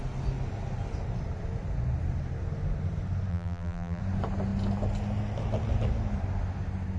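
Steady low engine rumble with a hum.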